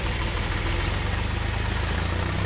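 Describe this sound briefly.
Tractor diesel engine running steadily under load while pulling a stubble plough through the soil.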